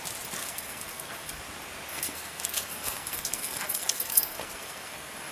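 Shiba inus' paws and claws tapping on concrete as the dogs run, a scatter of light clicks that is busiest about two to four seconds in.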